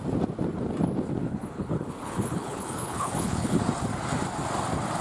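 Road traffic with buses passing close by: a steady rumble of engines and tyres.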